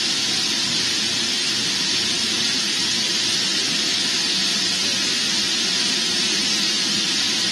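Steady, even hiss with no bird calls or other distinct sounds.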